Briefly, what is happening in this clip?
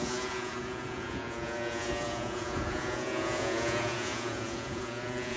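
MotoGP racing motorcycles running at high revs past the track edge.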